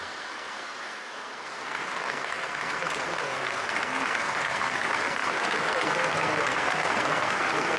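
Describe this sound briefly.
Large audience applauding.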